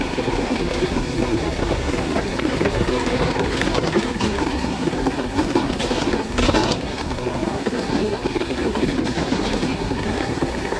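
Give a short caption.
Mountain bike rolling fast down a loose gravel and stone track: steady crunch of the tyres on stones and rattle of the bike, mixed with wind rushing over the microphone.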